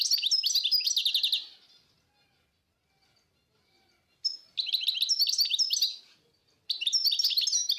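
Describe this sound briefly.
A small cage finch singing in several short bursts of rapid, high-pitched twittering notes, with brief pauses between phrases.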